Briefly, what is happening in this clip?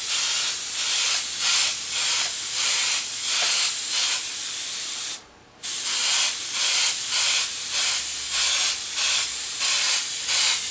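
Airbrush spraying paint.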